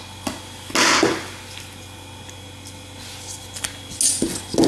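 Steel hex bits and nut drivers clicking against a plastic bit clip as they are handled and pulled out: a sharp click about a second in, then a quick run of clicks and taps near the end.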